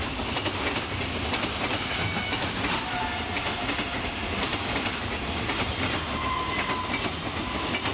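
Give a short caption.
Container flatcars of a long electric-hauled freight train rolling past close by, a steady loud rumble with wheels clattering over rail joints.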